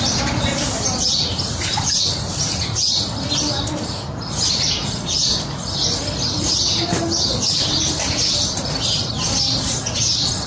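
Broom swishing across a wet tiled floor in a run of short, repeated strokes, about one or two a second.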